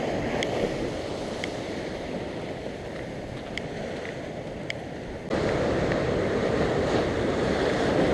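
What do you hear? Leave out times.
Ocean surf washing and breaking over shoreline rocks, with wind buffeting the microphone.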